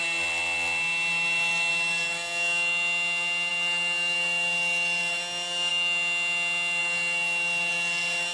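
Kobalt 24V brushless oscillating multi-tool with a round blade running at low speed (setting 2 of 6), a steady, even hum, its blade held against the plastic case of a USB power bank to score a shallow cut.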